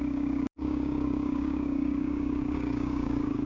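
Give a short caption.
Dirt bike engine running steadily.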